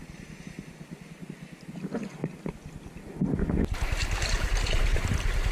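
Small waves lapping quietly for about four seconds, then louder uneven splashing and sloshing as a surfboard is paddled by hand through the water.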